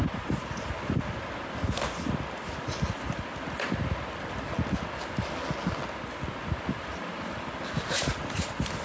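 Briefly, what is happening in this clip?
A cardboard product box being handled and opened: irregular soft bumps, rubs and scrapes of the cardboard.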